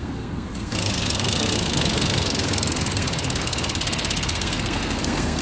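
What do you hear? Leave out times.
Mountain bike rear-hub freewheel ticking as the wheel turns without pedalling.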